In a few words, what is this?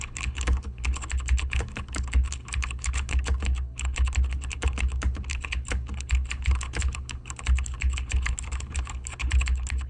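keyboard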